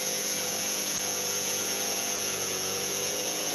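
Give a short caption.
A chainsaw-type masonry saw cutting into a brick wall, its motor note wavering up and down as it works under load.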